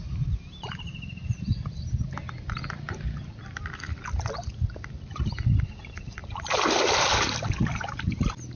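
Small water sounds as a frog lure is drawn across the surface, then, about six and a half seconds in, a loud splash lasting about a second as a snakehead (murrel) strikes the lure and thrashes in the weedy shallows.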